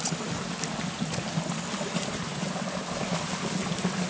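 Steady rush of running water from a stream after rain, with a few light clicks of footsteps on the wet road.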